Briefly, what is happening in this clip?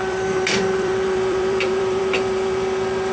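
Steady hum of an idle CyberTec UltraTurn UT250 CNC lathe, one low constant tone, with a few light clicks scattered through.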